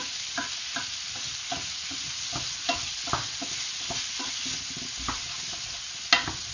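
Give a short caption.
Chopped root vegetables sizzling steadily as they fry in a roasting pan.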